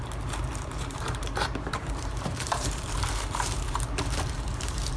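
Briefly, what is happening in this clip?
A thin plastic sleeve crinkling and rustling as the mechanical keyboard wrapped in it is handled and pulled out of its cardboard box, with scattered small clicks and taps.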